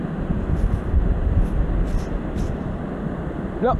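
Wind buffeting the microphone as a gusting low rumble, with a few faint scratches.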